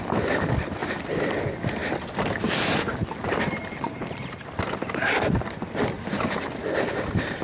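Mountain bike clattering down a rocky dirt trail: a quick, uneven run of knocks and rattles as the wheels and frame hit stones, with tyres crunching over loose gravel.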